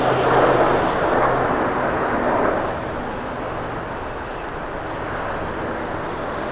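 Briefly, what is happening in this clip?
Jet airliner engines rumbling as an Airbus A350-900 lands.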